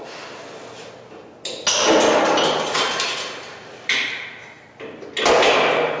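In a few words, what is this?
weight stack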